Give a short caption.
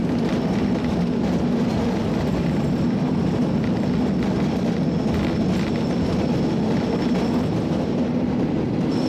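San Francisco cable car running on its rails: a steady low hum and rumble of steel wheels and the moving haul cable beneath the car.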